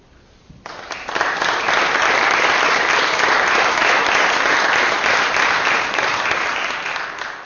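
Audience applauding. The clapping starts suddenly about a second in after a brief quiet, holds dense and steady, then fades out near the end.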